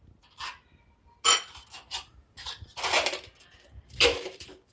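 A spoon clinking and scraping against a glass bowl as yogurt and cream are mixed into cut fruit: a string of short, sharp clinks starting about a second in.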